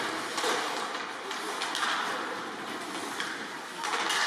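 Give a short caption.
Ice hockey play in an echoing rink: skates scraping the ice and several sharp clacks of sticks on the puck, with voices in the background.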